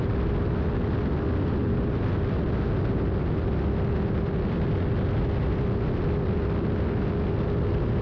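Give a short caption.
Kawasaki ZXR750 racing motorcycle's inline-four engine held at high, nearly steady revs under heavy wind rush at speed.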